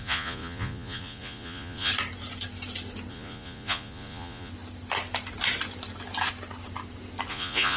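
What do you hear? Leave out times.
Webcam packaging being opened and handled.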